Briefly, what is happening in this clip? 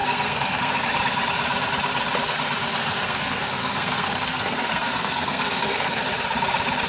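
Single-cylinder diesel engine of a two-wheel walking tractor running steadily at a constant speed, a rapid, even chugging.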